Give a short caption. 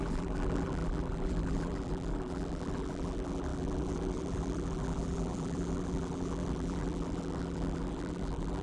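Mitsubishi Fuso heavy truck cruising, heard from inside the cab: a steady drone of engine and tyre noise with a constant low hum.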